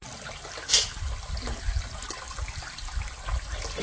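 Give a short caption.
Water running from a pipe spout into a plastic basin, splashing and trickling steadily as leafy greens are swished and rinsed in it by hand.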